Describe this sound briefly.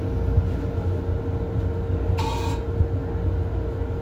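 Metro-North M7 railcar toilet flushing: rinse water hisses into the stainless-steel bowl in several separate spurts.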